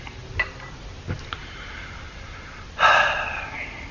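A few faint metal clicks and knocks from a ratchet being handled and set down, then about three seconds in a loud breathy exhale that fades over most of a second.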